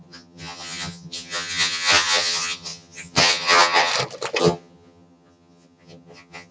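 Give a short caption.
Trading cards being handled and flipped through by hand.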